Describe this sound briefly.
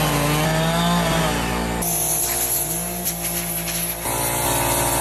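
Workshop power tools running in a string of short clips, their motors rising and falling in pitch and cutting off abruptly between clips.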